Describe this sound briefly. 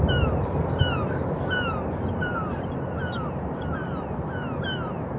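Birds calling over a quiet, steady low rumble of distant city noise.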